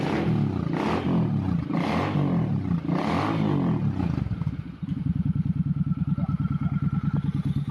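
Suzuki Boulevard C50's 805 cc V-twin running through a handmade 2-into-2 full exhaust with straight-cut tips, blipped up and down about four times, then dropping back to a steady, evenly pulsing idle about four and a half seconds in.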